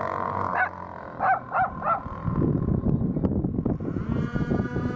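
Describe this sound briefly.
Radio-controlled speedboat's motor whining as it speeds across floodwater, its pitch rising and falling with throttle and turns.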